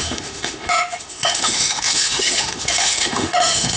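A stainless steel dog bowl knocking and scraping on a tile floor. It rings briefly with each knock, once about a second in and again near the end.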